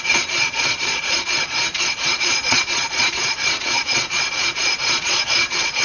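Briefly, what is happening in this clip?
320-grit sandpaper on a long aluminium levelling beam, stroked rapidly back and forth across the EVO gold fret wire of a guitar neck to level the frets.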